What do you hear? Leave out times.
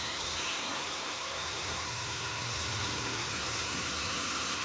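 Small electric power-tool motor spinning up with a rising whine and running steadily.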